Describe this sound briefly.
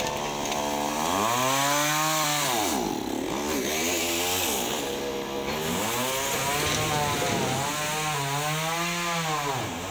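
Chainsaw running and cutting into a log.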